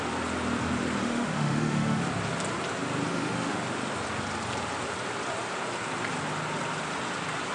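Steady heavy rain falling on tree foliage and onto flooded ground.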